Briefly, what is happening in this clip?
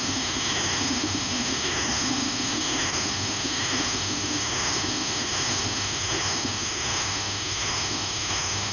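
Bialetti moka pot on an induction hob, hissing steam from its spout as it keeps boiling.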